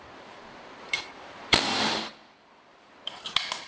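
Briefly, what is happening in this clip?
Blue hand air pump charging a homemade air gun's fire-extinguisher air tank.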